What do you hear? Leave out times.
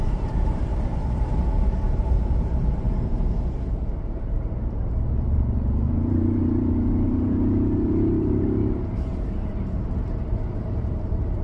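Ford Bronco's turbocharged engine and road noise heard from inside the cabin with the window down, a steady rumble.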